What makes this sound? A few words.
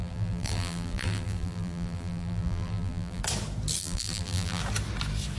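tyre repair tools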